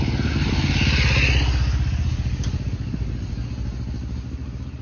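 Motorcycle engine running as the bike rides past close by, loudest about one and a half seconds in, then fading as it moves away.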